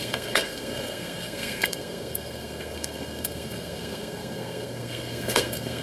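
Flintknapping on Buffalo River chert: two sharp clicks about five seconds apart as flakes come off the stone's edge, with a few lighter ticks of the tool on the stone between them.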